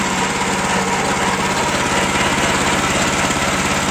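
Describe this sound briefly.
Lifan single-cylinder petrol engine on a mini-tractor, running with its air filter removed.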